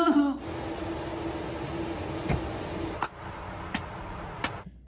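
A brief voice sound, then a steady hum in a car cabin with four slow hand claps, evenly spaced a little under a second apart.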